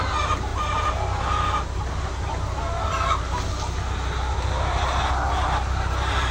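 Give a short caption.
A large flock of white laying hens clucking and squawking all at once, many short calls overlapping, over a steady low hum.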